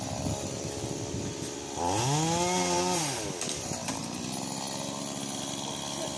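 Chainsaw running, revving up and back down once about one and a half seconds in, then running on steadily.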